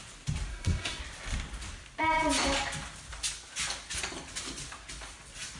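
A short, high-pitched voice call about two seconds in, over scattered soft thumps and knocks of movement.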